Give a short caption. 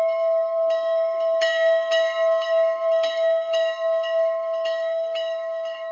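Small church bell rung quickly.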